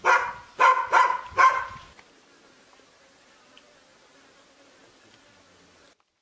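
A dog barks four times in quick succession, then a faint steady buzz runs on until it cuts off suddenly.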